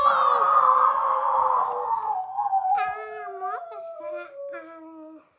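A child's voice giving a long, loud wailing cry in play, slowly falling in pitch, followed by a few short vocal yelps over a trailing falling tone.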